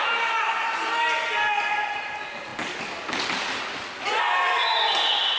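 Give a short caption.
Futsal ball being kicked and bouncing on a sports hall floor, repeated sharp thuds that echo in the hall, mixed with shouts from players and spectators throughout.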